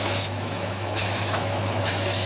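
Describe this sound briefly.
Vertical form-fill-seal packing machine running in its bagging cycle.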